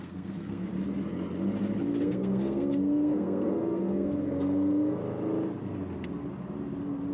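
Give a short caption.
Freshly rebuilt Subaru STI turbocharged flat-four heard from inside the cabin, accelerating through the gears. Its pitch climbs and falls back at each shift, several times over.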